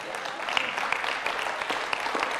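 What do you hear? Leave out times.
A crowd applauding, many hands clapping together.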